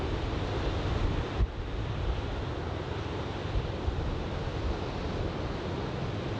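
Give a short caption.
Ocean surf from a typhoon swell, a steady wash of breaking waves that swells and eases a little. Wind buffets the microphone underneath it.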